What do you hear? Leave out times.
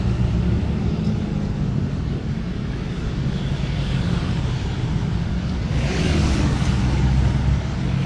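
Mixed road traffic passing close.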